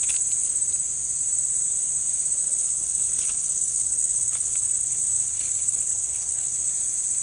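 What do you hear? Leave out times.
Steady high-pitched chorus of insects singing without a break.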